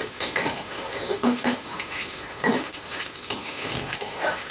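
Battered tempe mendoan deep-frying in hot oil in a wok: steady sizzling with many scattered sharp crackles, and a spatula stirring and scraping in the pan.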